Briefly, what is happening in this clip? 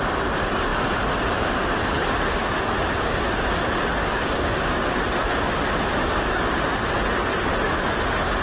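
A waterfall and the whitewater below it rushing steadily, a dense even roar of falling water.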